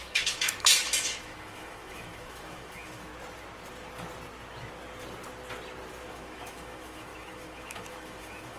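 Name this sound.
caulking gun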